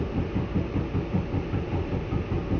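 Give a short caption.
Hamburg U-Bahn DT4 metro train running at steady speed, heard from inside the car: a continuous low rumble of wheels on rail with a fast, even pulsing.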